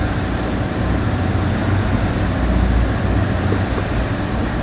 Recorded in the morning, with a cellphone in the interior of an apartment, there is a constant kind of hiss coming from a pc tower. Still, you can hear the characteristic sound of airplanes, people, and cars